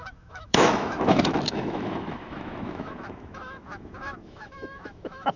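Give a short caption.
Canada geese honking repeatedly over a low rumble of wind.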